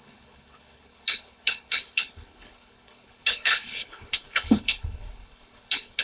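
Hand ratchet on a long extension clicking as the handle is swung back, tightening a water pump bolt. The clicks come in short irregular runs, with a denser flurry about halfway through.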